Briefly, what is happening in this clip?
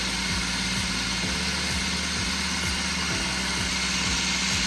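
Electric food processor running continuously with a steady motor whir, blending a thick eggplant dip toward a creamy purée.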